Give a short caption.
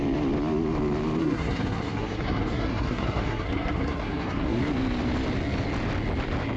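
Dirt bike engine racing hard, its pitch climbing and dropping back over and over as the throttle is worked on and off around the track.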